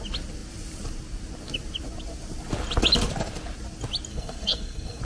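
Three-day-old chicks peeping in short, high, rising chirps, scattered about once a second. A brief knock comes about two and a half seconds in.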